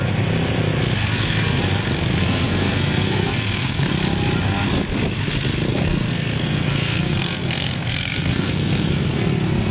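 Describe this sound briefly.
Several ATV (quad bike) engines running steadily as a line of quads rides past on a warm-up lap.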